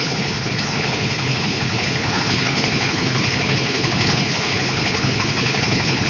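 An engine idling steadily, an even running hum with no change in speed.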